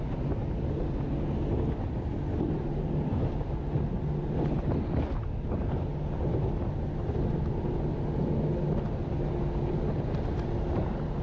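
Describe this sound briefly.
A boat's outboard motor runs steadily, with rushing wind and water noise.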